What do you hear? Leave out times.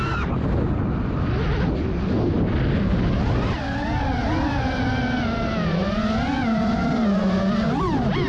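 An engine revving.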